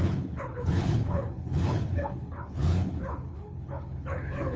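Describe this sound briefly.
A dog barking repeatedly, in short sharp yips, over a Ford pickup's engine idling steadily.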